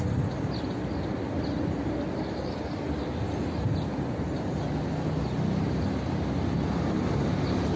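Outdoor background: a steady low rumble with short, high, falling bird chirps about once a second.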